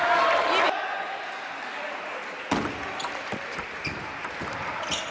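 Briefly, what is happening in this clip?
Table tennis rally: the ball clicks sharply off the rackets and the table in quick succession.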